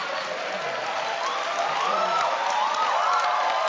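Studio audience applauding and cheering. Voices call out over the clapping from about halfway through.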